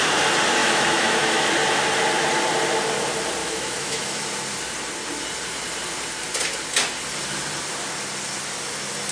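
1995 Dodge Ram 1500 rear differential growling as the raised rear wheels spin in gear with the engine running. The noise is loud at first and drops off about three to five seconds in as it slows, with a few clicks near the end. It is a sign of failing pinion bearings, which the mechanic thinks the most likely cause.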